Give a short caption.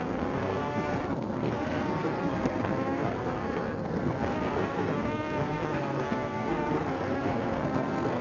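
Parrot Disco drone's electric motor and rear pusher propeller whining in flight, its pitch rising and falling with the throttle.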